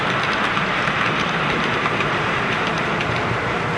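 Model train running along the track, a steady whirring rumble of motor and wheels on rails with light, irregular clicks from the rail joints.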